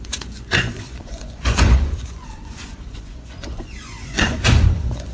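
Hand-lever snap press with a 3 mm die cutter punching holes through webbing: two strokes, each a sharp click with a dull thunk, about half a second in and again near the end.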